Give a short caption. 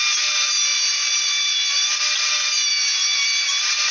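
Table saw running and ripping the rounded edges off 2x4 lumber, the blade cutting steadily through the wood over a constant motor hum.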